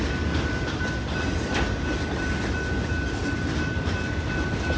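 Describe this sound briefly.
Freight train cars rolling past at a grade crossing: a steady low rumble with the clickety-clack of wheels over rail joints and a few sharp clanks. A steady high ringing tone runs over it, the crossing's warning bell.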